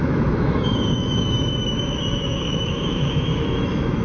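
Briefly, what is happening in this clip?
R32 subway train running along the station platform with a steady, loud rumble of wheels on rail.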